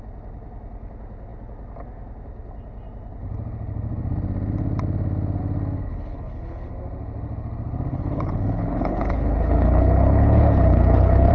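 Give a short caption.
Honda NC750S motorcycle's 745 cc parallel-twin engine running quietly at low speed.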